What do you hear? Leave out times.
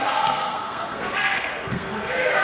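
Footballers' voices shouting across the pitch, with a couple of dull thuds of the ball being kicked.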